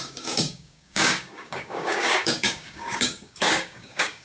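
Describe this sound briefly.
Fingerboard on a wooden fingerboard ramp: irregular sharp clacks of the board popping and landing on wood, with short rolling rattles of its small wheels between them.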